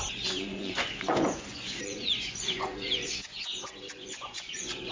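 Young chicks peeping over feed, a dense run of quick, falling high notes, with short low calls from adult birds coming in bursts every second or so, and scattered sharp ticks.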